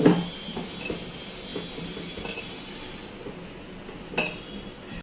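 Light glassy clinks and knocks from a glass bowl as a hand kneads flour dough in it. A sharp clink comes right at the start, then a few faint ones and another clear clink about four seconds in.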